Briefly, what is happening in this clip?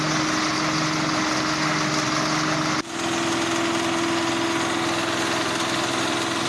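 Small single-cylinder diesel engine running steadily, driving a grass-chopper rotor, with a regular pulsing throb.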